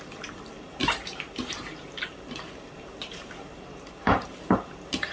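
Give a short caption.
Bare hands mixing raw fish pieces, onion and chili in vinegar in a bowl: scattered soft wet squelches and clicks.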